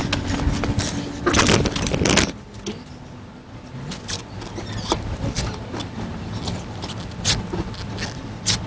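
Hands handling and fitting trim on a van's bodywork: rustling and clattering for about three seconds, then scattered light clicks and taps.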